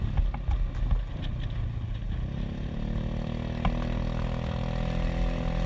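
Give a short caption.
Yamaha maxi-scooter engine running on the move, its pitch rising and falling with the throttle, with wind rushing over the microphone.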